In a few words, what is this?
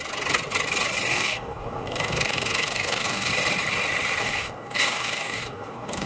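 wood lathe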